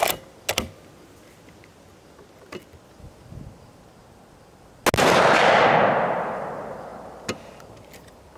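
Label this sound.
shotgun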